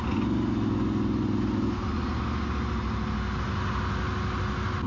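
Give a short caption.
ATV engine running under load on a trail, its revs rising and falling over and over as the throttle is worked.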